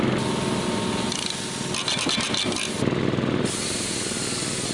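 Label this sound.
power tool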